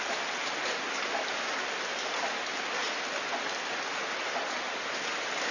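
Steady rain falling, a faint even hiss with scattered sharper drop ticks.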